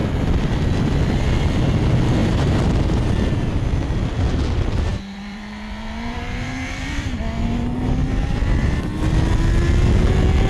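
Motorcycle accelerating hard, heard from onboard with heavy wind rush for the first half. About halfway the wind noise drops and the engine's pitch climbs steadily, dips briefly about two seconds later, then keeps rising.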